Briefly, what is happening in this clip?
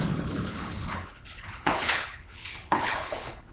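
A 14-inch drywall taping knife scraping joint compound against the edge of a 16-inch mud pan in about four strokes, loading the knife with mud for skim coating.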